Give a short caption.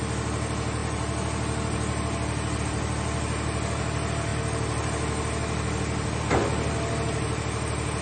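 Steady hum of heavy hydraulic machinery running: the grab and the scrap car shell baler.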